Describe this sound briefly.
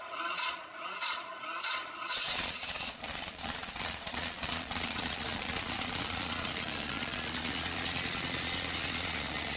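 Rover Meteorite Mk204 18-litre V8 petrol engine starting.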